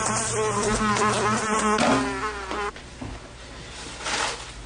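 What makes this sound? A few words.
fly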